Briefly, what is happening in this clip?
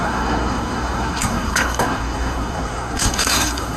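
Turkey baster working in a shallow plastic tub of water.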